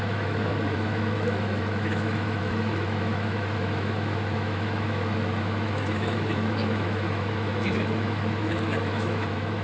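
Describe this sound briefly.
Steady low machine hum of kitchen equipment, with a few faint clicks.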